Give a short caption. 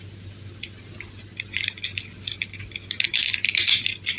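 Handling sounds from dressing a plastic fashion doll: fabric of a doll dress rustling and crinkling, with light plastic clicks and taps.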